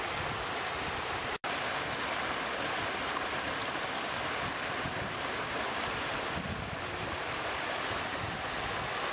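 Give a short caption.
Muddy flash-flood water rushing and cascading over a low weir and down through rocks in a wadi, a loud, steady rush.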